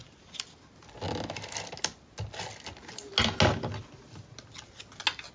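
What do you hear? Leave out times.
Handheld adhesive tape runner drawn across cardstock, laying double-sided tape, with paper handling and light clicks.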